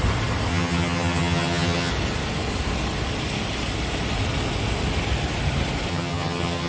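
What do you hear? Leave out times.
Heavy diesel truck engine idling steadily.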